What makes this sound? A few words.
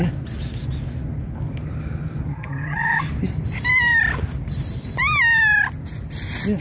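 cat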